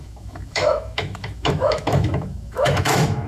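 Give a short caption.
Cordless impact wrench hammering on a bolt under a lawn tractor's mower deck in several loud bursts.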